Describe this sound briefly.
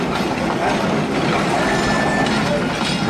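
Electric trolley car rolling along the rails toward the listener, its wheels and running gear growing steadily louder as it approaches.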